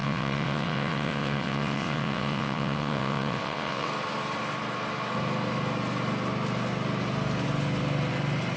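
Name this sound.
lawn mower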